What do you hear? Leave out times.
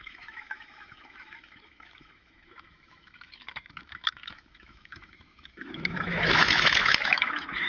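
Scuba diver breathing through a regulator underwater.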